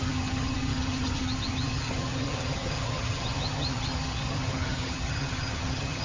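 Summer countryside ambience: wind rumbling on the microphone and a steady insect trill, with a bird giving quick groups of three short rising chirps three times. A steady low hum runs underneath.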